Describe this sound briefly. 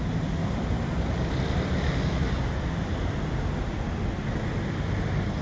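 Steady city traffic noise: a continuous rushing roar of cars with no distinct events standing out.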